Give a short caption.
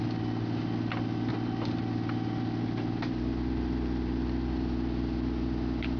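E32 mini excavator's diesel engine running steadily as it digs a trench.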